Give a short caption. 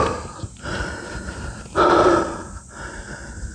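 A person breathing heavily.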